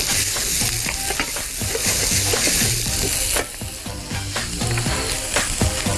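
Beef chunks with onion, carrot and chillies sizzling in a hot frying pan while a wooden spatula stirs them, with many small clicks and scrapes of the spatula against the pan. The sizzle drops suddenly about three seconds in.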